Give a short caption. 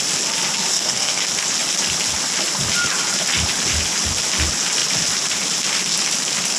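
Waterfall at low flow: a thin stream of water spilling and splashing onto rock, a steady hiss.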